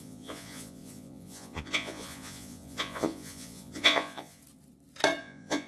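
Wooden spatula and wooden fork tossing raw fish chunks in a turmeric marinade in a mixing bowl. The utensils knock and clink against the bowl about once a second, with soft wet squishes between.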